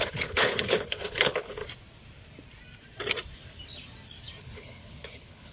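Hands rummaging among plastic sheeting, rags and parts, a rustling and handling noise for about two seconds, then quieter with one short knock a little after three seconds in and a few light clicks.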